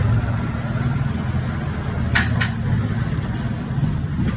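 An engine idling steadily with a low rumble, with two sharp clicks a little past the middle.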